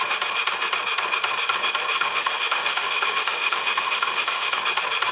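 All-wood model 'Minnie' steam traction engine, a single-cylinder engine driven by compressed air, running in first gear and turning its wheels: a steady air hiss beating in rapid, even pulses.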